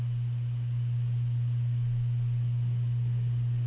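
Steady low electrical hum: one constant low tone with no change, and a faint high whine above it.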